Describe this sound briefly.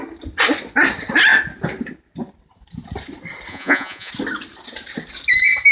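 Several puppies crying out as they play, in short, high cries.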